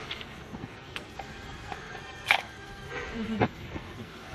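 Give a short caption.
Handling noise: rustling and a few sharp clicks and knocks as a power cable and its plug are handled.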